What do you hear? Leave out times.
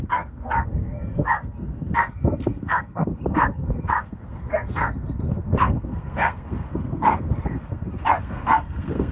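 A dog play-barking in short, sharp barks, about twenty of them at an uneven pace, while dogs tussle together, with a low rumbling noise underneath.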